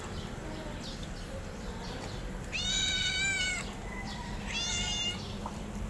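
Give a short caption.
A calico cat meowing repeatedly.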